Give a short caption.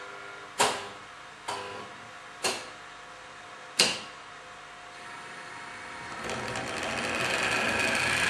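Trix Express H0 model trains running on the layout: a steady whir of small motors and wheels on the track.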